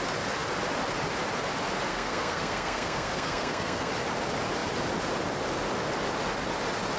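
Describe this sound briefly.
North Sea surf washing steadily onto a sandy beach, a continuous rush of breaking waves.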